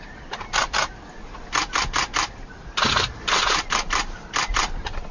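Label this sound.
camera shutter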